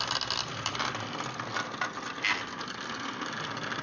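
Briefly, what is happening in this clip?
Several HEXBUG Nano Nitro vibrating robot bugs buzzing and rattling steadily as they skitter over plastic track and habitat pieces, with a dense patter of small clicks.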